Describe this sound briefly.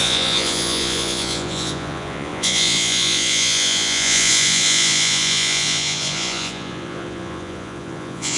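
Bench grinder running with a steady motor hum while a part is pressed against the wheel, giving several spells of loud grinding hiss.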